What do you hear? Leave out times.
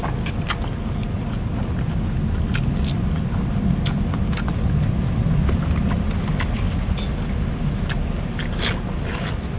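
Close-up eating sounds: a man chewing a mouthful of food, with scattered wet clicks and smacks from his mouth, over a steady low rumble.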